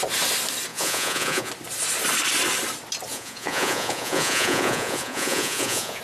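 Cloth rag wiping and rubbing the inside of a condensing boiler's metal heat exchanger, in irregular swishing strokes that fade near the end.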